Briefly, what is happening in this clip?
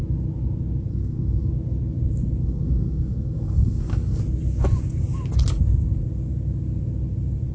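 A low, steady outdoor rumble.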